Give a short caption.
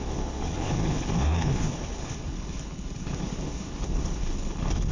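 Engine of a 30%-scale Peakmodel Yak 54 radio-controlled aerobatic plane, heard from on board: running low and uneven with dips and rises in pitch.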